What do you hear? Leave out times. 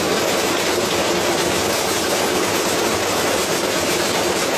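Front-loading washing machine on its spin cycle with a heavy weight in the drum: the badly unbalanced load shakes the whole machine into a loud, steady, rapid clatter and banging as it tears itself apart.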